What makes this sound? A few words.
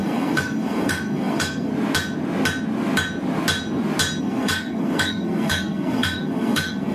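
hammer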